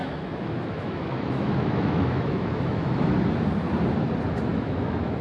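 Steady rushing roar of parking-garage ambience, with a brief snatch of a voice just after the start.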